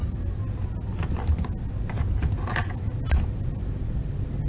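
Typing on a computer keyboard: irregular, spaced-out keystroke clicks, with one louder key a little over three seconds in.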